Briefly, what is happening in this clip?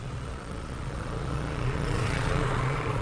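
A motor scooter passing close by on the street.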